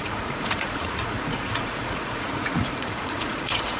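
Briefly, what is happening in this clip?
Metal plates and trays clinking and clattering as they are washed by hand, over a steady outdoor wind noise. The clinks are scattered.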